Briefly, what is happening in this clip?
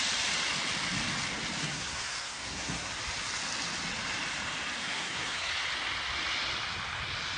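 Hail falling onto an asphalt road, making a steady, even hiss, with wind rumbling on the microphone.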